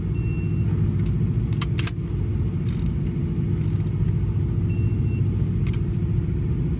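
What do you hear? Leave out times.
Steady low machine rumble and hum, with scattered sharp clicks of tools and metal parts being handled on an opened-up engine head.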